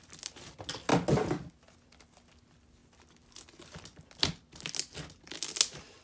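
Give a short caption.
Fluffy slime, a non-deflating, shaving-cream-free type, being squished, pressed and stretched by hand, giving irregular sticky crackles in short clusters.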